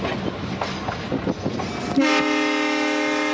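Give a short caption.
Diesel locomotive's air horn sounding a long blast, a short one.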